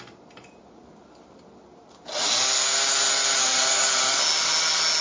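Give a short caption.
A few light clicks of handling.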